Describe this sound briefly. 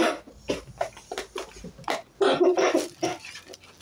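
Plastic food tub being opened by hand: scattered clicks and taps of the lid.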